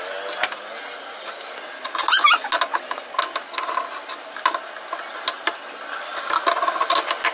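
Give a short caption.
Wooden rolling pin and round wooden board knocking and clattering on a stone counter as paratha dough is rolled out.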